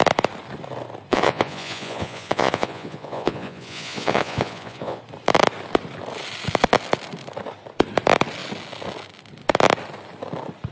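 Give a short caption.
Fireworks display.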